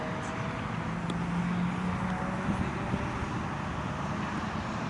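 Steady outdoor rumble of distant road traffic, with one vehicle's engine hum standing out for a second or two.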